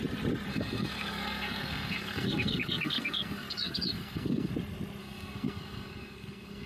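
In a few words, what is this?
light aircraft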